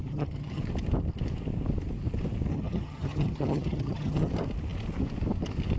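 Mountain bike descending a dirt singletrack at speed: heavy wind noise buffeting the microphone over the rumble of tyres on dirt, with frequent rattles and knocks as the bike hits bumps.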